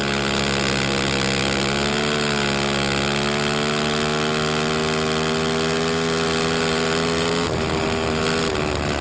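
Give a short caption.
2004 Honda TRX450R quad's single-cylinder four-stroke engine running hard at high revs.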